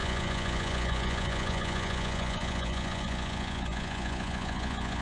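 Volkswagen Jetta TDI four-cylinder turbodiesel idling with a steady diesel clatter and a light tick, which the owner is surprised to still hear after replacing the camshaft; the engine runs somewhat shaky.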